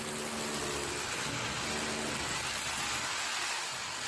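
Electric hammer drill running steadily as it bores into brickwork, drilling a pocket through the top course for a Strongboy wall support; it eases off briefly near the end.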